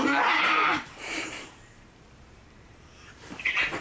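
A baby's wordless voice: a loud squeal and babble in the first second, trailing off into fainter sounds, then a short burst of sound just before the end.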